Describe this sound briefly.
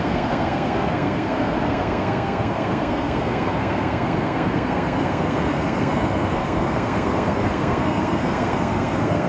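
Steady rushing noise of wind and ocean surf on a beach.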